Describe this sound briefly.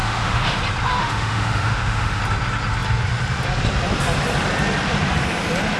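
A vehicle driving on a wet road, heard from inside the cabin: a steady low drone of engine and tyres under a constant hiss of road noise.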